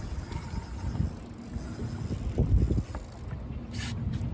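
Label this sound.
wind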